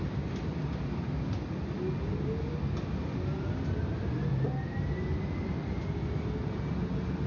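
Siemens S700 light-rail car in motion, heard from inside: a steady rumble of wheels and running gear, with the electric traction drive's whine rising in pitch from about three and a half seconds in as the train picks up speed.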